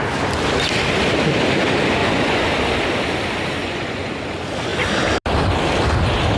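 Surf breaking and washing up a sandy beach, swelling about a second in and easing off, with a sharp click about a second in. A brief dropout about five and a half seconds in, after which wind rumbles on the microphone.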